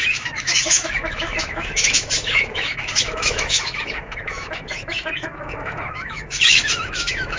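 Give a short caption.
A flock of budgerigars chattering and chirping continuously, a dense mix of warbles and quick sharp calls.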